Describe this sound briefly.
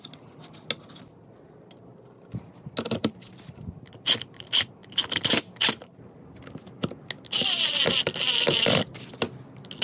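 Scattered clicks and light scrapes of a metal trigger guard being handled against a wooden rifle stock.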